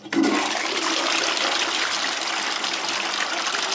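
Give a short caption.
Toilet flushing.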